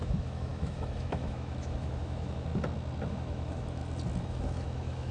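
Steady low electrical hum from an outdoor air-conditioning condenser unit running, with scattered light knocks and clicks from a toddler moving on a plastic slide set.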